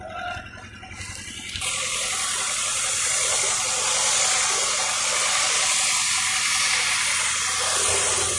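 A steady, loud hiss that starts abruptly about one and a half seconds in and drops away shortly before the end.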